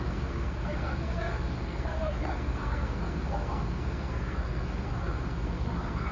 Gongliao Station, 貢寮區貢寮里 New Taipei City - In the station platform
In the station platform
Rode NT4+Zoom H4n